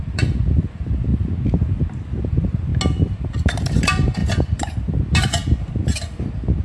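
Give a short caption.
A metal spoon clinking and scraping against stainless-steel mixing bowls as minced beef is scraped out onto mashed potatoes.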